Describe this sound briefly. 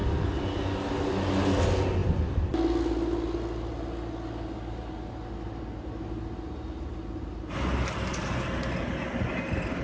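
Engine and road noise of LAV 6.0 eight-wheeled armoured vehicles driving, a steady diesel rumble with tyre noise.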